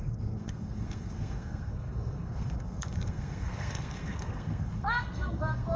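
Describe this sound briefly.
A woman's raised, high-pitched voice talking to herself in short phrases, heard at a distance, over a steady low hum of road traffic.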